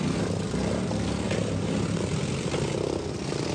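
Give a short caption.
Several pro-modified riding lawn mower engines running together, their pitches rising and falling as they rev.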